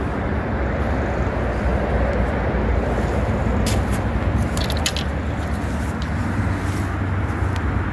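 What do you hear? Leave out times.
Steady noise of heavy traffic on a busy main road.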